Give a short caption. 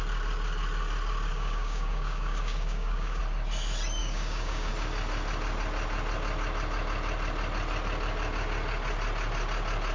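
1996 Chevrolet Kodiak dump truck engine idling steadily, heard from inside the cab.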